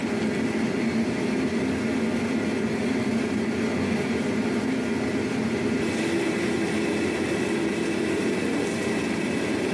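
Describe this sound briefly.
Steady roar of a gas forge's burner, with a few sharp metallic clinks of tongs and tools.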